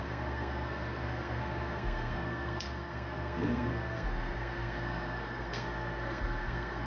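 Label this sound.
cable connector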